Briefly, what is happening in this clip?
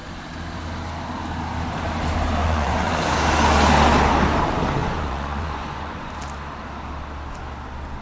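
A car driving past close by.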